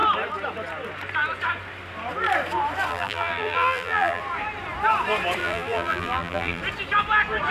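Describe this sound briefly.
Several voices calling and shouting over one another during a rugby league game, short unclear calls in quick succession.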